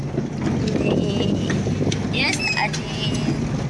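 Car cabin noise while driving: a steady low rumble of engine and road noise, with a few short high-pitched sounds in the middle.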